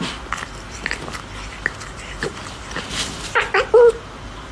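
Domestic tabby cat giving three short meows in quick succession about three and a half seconds in, after a few faint soft clicks.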